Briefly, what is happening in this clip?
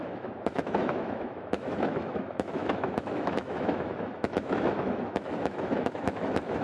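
Aerial firework shells bursting in a rapid, continuous barrage: many sharp bangs over a dense crackle.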